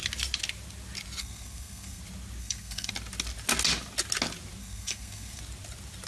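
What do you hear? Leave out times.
Utility-knife blade shaving and cutting into a bar of soap.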